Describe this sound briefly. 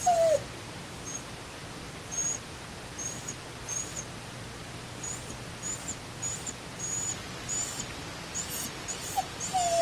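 A dog whining softly, a string of short high-pitched squeaks throughout.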